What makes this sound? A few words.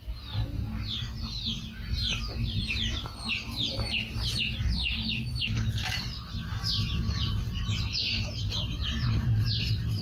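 bird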